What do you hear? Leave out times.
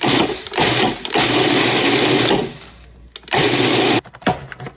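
Food processor pulsed in about a dozen short bursts, its blade chopping dried, crispy basil leaves into flakes.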